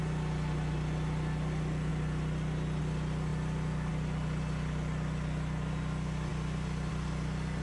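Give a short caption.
Woodland Mills HM130 sawmill's 14 hp Kohler recoil-start engine running steadily under throttle.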